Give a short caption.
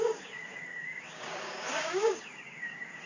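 800 mm X-Class racing quadcopter on 12S power flying overhead, its motors and propellers whining up and down in pitch with repeated sharp throttle punches and slower swells as it passes.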